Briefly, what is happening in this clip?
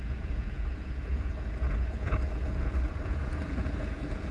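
Lionel three-rail toy trains running on the layout.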